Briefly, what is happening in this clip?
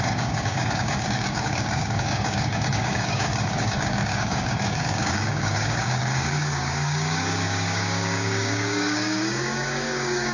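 Pulling truck's engine at full throttle under load, a loud, rough, dense sound.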